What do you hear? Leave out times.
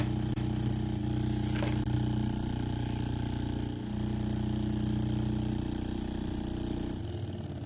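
Small hot-air Stirling engine model running steadily on its alcohol-burner flame, its flywheel belt-driving a little DC motor as a generator: a continuous mechanical whir and clatter.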